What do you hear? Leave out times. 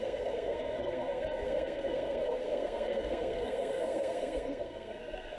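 Muffled, steady underwater noise picked up by a camera submerged in a swimming pool, with the hiss and gurgle of scuba divers' exhaust bubbles.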